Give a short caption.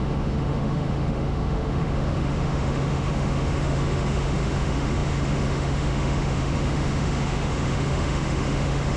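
Helicopter in flight.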